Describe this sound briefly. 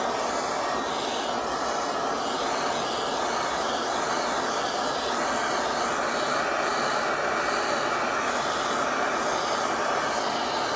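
Heat gun blowing steadily while it heats asphalt-based sound deadener until it smokes and softens.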